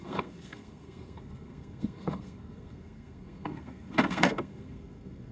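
Hands handling the snowmobile's recoil starter handle and plastic dash panel: a few light knocks, then a louder brief clatter a little past three and a half seconds in.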